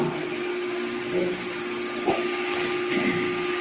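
Steady electrical hum over quiet room tone, with faint voices in the background and a single sharp click a little past halfway.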